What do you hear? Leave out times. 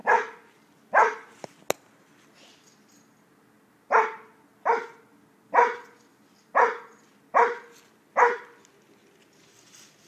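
A dog barking in single short barks.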